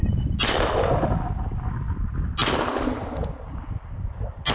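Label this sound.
pistol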